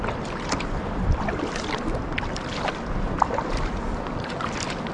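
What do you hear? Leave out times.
Sea kayak being paddled on calm water: the paddle blades dip in with small splashes, and water drips off them in many quick, crisp drips. A couple of low wind bumps hit the microphone.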